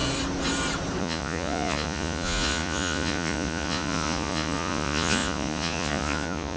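Industrial robot machinery at work: electric motors whining up and down in pitch, short hisses, scattered clicks and a steady hum.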